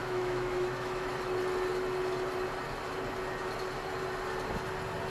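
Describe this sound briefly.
Ursus C-392 tractor's diesel engine running steadily under load while pulling a five-furrow plough, with a steady whine over the engine noise.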